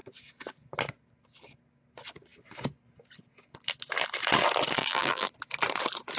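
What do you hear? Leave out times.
Trading cards and their packaging being handled on a desk: scattered light clicks and taps.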